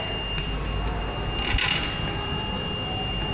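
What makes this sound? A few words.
multimeter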